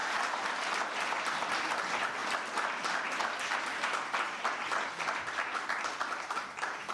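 Audience applauding at the close of a lecture, a dense steady clapping that thins out near the end.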